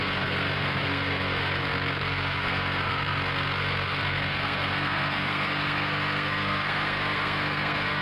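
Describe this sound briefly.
Motorcycle engine running at a steady cruising speed, its note holding nearly constant, under loud wind and road noise on the on-board microphone.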